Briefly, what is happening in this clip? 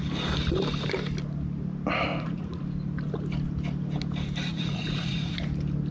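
Spinning reel cranked in short spells while a jig is worked from a kayak, with a few light clicks and knocks.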